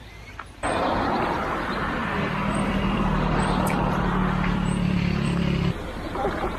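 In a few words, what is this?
vehicle engine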